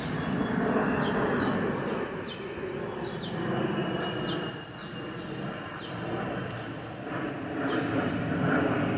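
Airbus A320neo's Pratt & Whitney PW1100G geared turbofans passing overhead: a steady jet rumble that swells and eases a little. Faint short high chirps repeat through the first half.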